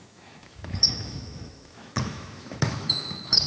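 A basketball bouncing on a hardwood court, about four bounces at uneven spacing, with short high squeaks of basketball shoes on the floor near the start and again near the end.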